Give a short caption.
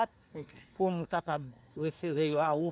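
A man talking, with crickets chirping steadily and high-pitched behind him.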